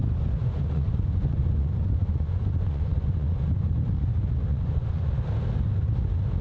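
Steady low rumble of a vehicle driving along the road, with road and wind noise, heard from inside the moving vehicle.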